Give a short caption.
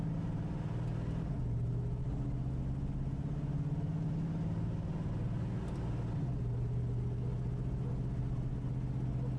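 1967 Chevy II Nova wagon's engine heard from inside the cabin, idling low and steady.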